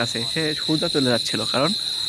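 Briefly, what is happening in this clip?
Crickets chirring in a steady, high-pitched trill, with a man talking over it for most of the time.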